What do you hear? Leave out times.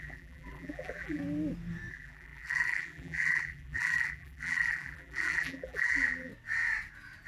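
Domestic pigeons cooing in a loft.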